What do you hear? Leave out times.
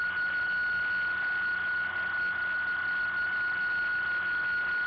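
Tractor running steadily at road speed, with a high-pitched whine held at one pitch over a constant rushing noise.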